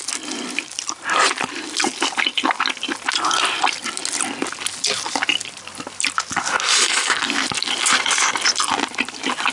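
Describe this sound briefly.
Close-miked eating sounds: crab in its shell being bitten, crunched and chewed, with many irregular crackles and clicks.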